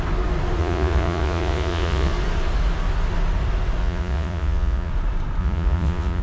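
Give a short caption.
Road, wind and engine noise inside the cab of a 2001 Ford F350 with a 6.8-liter V10, cruising at about 70 mph on the highway: a loud, steady rumble.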